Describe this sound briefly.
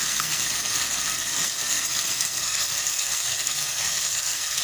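Pounded onions frying in hot cooking oil in a pot, a steady bubbling sizzle: the onions have just gone into the oil.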